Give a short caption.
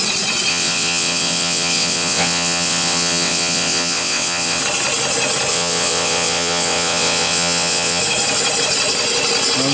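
Small single-cylinder steam engine (1.87-inch bore, 2-inch stroke) running steadily off a vertical fire-tube boiler, with a fast, even beat of exhaust under a steady hiss of steam.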